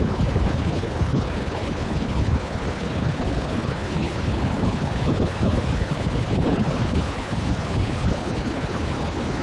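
Waterfall with a heavy flow of water pouring over a rock lip, heard close up: a loud, steady rushing noise, heaviest in the low end.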